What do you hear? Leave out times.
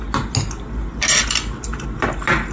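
Close-up eating sounds: chewing, with scattered sharp clicks of metal chopsticks and a spoon against bowls and plastic food containers.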